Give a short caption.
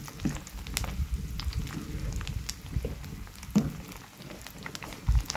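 Fish frying in hot oil.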